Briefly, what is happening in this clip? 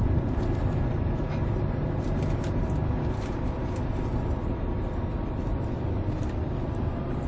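Volvo B11RT coach's six-cylinder diesel engine pulling hard under acceleration, heard from inside the coach, a deep rumble with a whine that climbs in pitch.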